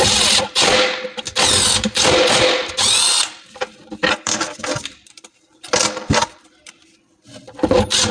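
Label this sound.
power drill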